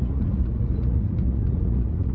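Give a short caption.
An airliner rolling along the runway, heard from inside the cabin: a loud, steady low rumble of engines and wheels, with a few faint clicks.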